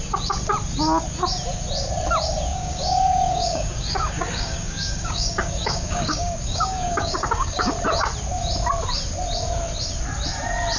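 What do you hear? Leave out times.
Hens clucking on and off.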